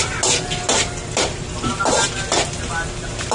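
Spatula stirring in a frying pan, clacking and scraping against the pan about every half second, over a light sizzle of onion, garlic and chili sautéing in oil.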